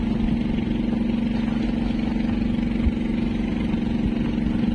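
Fishing boat's engine idling, a steady even hum, with a light knock about three seconds in.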